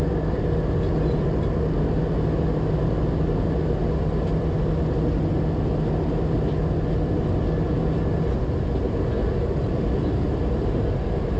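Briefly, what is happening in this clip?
Cabin noise inside an Airbus A320-200 airliner: the steady rush of air and the running of its CFM56 jet engines.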